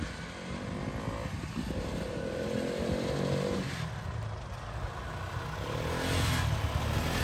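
A motor vehicle engine running, growing louder toward the end.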